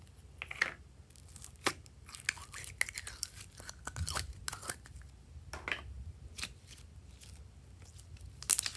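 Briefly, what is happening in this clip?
Glitter slime and its plastic cup handled close to the microphone.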